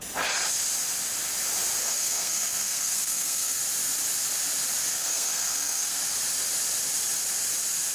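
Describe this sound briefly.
Airbrush spraying paint.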